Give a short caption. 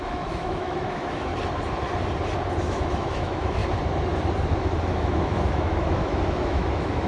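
Amtrak Cascades Talgo passenger train crossing a steel truss railroad bridge.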